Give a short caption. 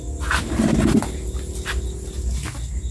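Hands rummaging through wet seagrass in a plastic crate while sorting crabs and shrimp: faint rustles and small clicks.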